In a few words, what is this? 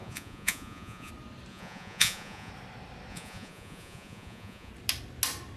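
hand tools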